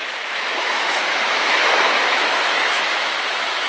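Small waves washing up a beach, a steady hiss of surf that swells a little about two seconds in.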